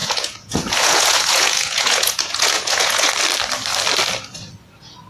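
Plastic bag crinkling as it is handled and lifted out of a cardboard box, with the plastic car trim clips inside shifting against each other. A single knock comes just before the crinkling, which lasts about three and a half seconds and then stops.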